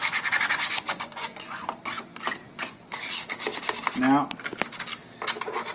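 A plastic ID card scraping over a wet carbon-fiber vinyl decal on a car's trunk panel, squeegeeing the soapy water and air out from under it. The strokes come quick and dense at first, then sparser.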